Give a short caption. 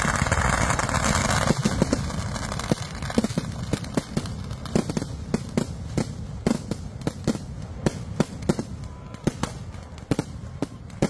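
Fireworks going off.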